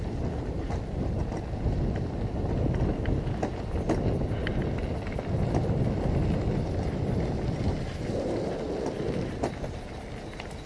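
Riding noise from a bicycle on a dirt road: a loud, steady low rumble of wind and tyres on the camera microphone, with scattered clicks and rattles from the bike.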